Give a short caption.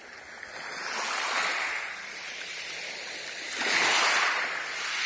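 Small Black Sea waves washing in over a shingle beach of small pebbles.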